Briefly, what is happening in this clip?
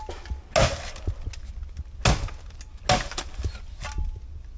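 A machete chopping at bamboo stems at the base of a clump, clearing away the dead stems around the culms.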